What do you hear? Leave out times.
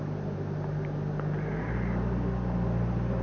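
A low, steady mechanical hum that shifts in pitch a few times, with a few faint penguin calls.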